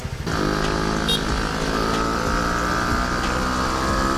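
Honda Winner X motorcycle's single-cylinder engine running at low revs with a lumpy beat. About half a second in, the throttle opens and the engine runs on at a steady, higher pitch.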